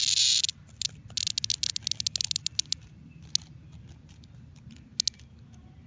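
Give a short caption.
A cicada, pinned on its back by a hornet, gives intermittent crackly buzzing bursts as it struggles. There are several short bursts.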